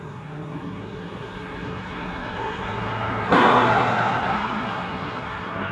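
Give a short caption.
Mercedes-Benz C300 BlueTEC Hybrid diesel-hybrid estate driving past on a road: steady tyre and engine noise, growing louder as the car comes near, with birds chirping.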